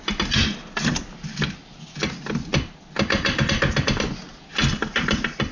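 Several bursts of rapid metallic clicking and rattling from hand work on the hardware at the rear end of a snowmobile's rear-suspension rail. The longest burst, about three seconds in, is an even run of about a dozen clicks a second.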